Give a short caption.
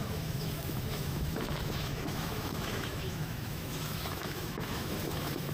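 Hands mixing dry rice husks and black soil in a plastic tub.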